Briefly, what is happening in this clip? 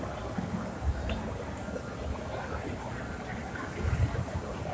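Background hubbub of a large indoor hall: faint distant voices and room noise, with a few low thumps.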